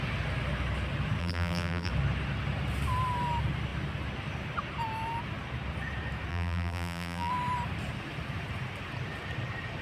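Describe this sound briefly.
Baby macaque giving short, arched coo calls again and again, some brief and single, a few longer.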